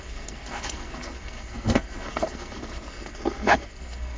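An olive-drab nylon gear pouch being handled on a cloth-covered table: soft rustling of the fabric with a few light knocks, the sharpest about two seconds in and again near four seconds.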